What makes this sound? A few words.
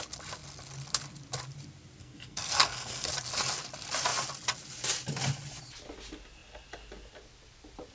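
plastic bag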